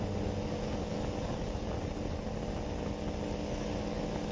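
Harley-Davidson Ultra Limited 114's V-twin engine running steadily under way, a low even rumble.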